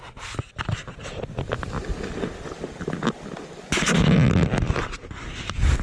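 Camera handling noise: fingers rub and tap on the action camera's housing, making scrapes and clicks, with a louder rustling knock about three and a half seconds in as the camera is moved.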